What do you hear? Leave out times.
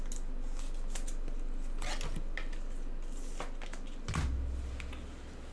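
Trading cards and their packaging or plastic holders being handled on a desk.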